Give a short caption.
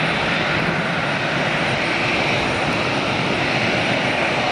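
Boeing 767-400ER's twin General Electric CF6-80C2 turbofans at takeoff thrust as the airliner lifts off and climbs away: a steady, loud jet engine noise.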